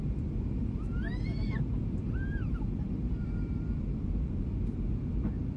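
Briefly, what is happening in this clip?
Steady low roar inside the cabin of a Boeing 737-800 in flight: its CFM56-7B jet engines and the airflow over the fuselage, heard from a window seat.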